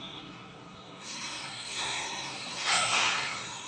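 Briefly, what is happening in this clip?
Galvanised steel false-ceiling channels scraping and rattling as they are handled and fitted overhead, in three bursts, the last the loudest.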